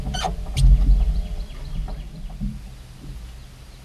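A brief splash or two as a released bass is dropped back into the lake, over a low rumble of wind on the microphone.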